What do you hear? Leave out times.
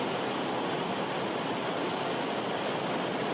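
River water rushing steadily, an even hiss with no separate splashes.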